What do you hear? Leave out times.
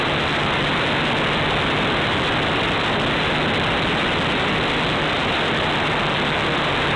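Loud, steady rushing noise of air over the onboard camera of a radio-controlled model airplane in flight, with the plane's motor droning faintly underneath.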